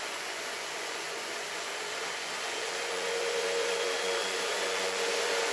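Quadcopter's Tarot 4008MT brushless motors spinning their propellers at about 30% throttle, a steady airy whoosh that grows gradually louder, with a steady hum tone coming in about halfway through.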